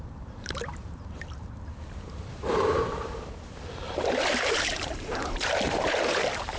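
Water sloshing and splashing in several short surges, starting about two and a half seconds in.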